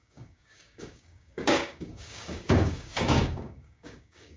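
A series of knocks and thuds as a kayak paddle is pulled from a garage rack and handled, its shaft bumping against the rack and the kayak. The loudest knock comes a little under three seconds in.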